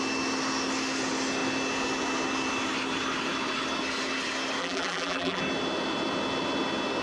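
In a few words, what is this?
blower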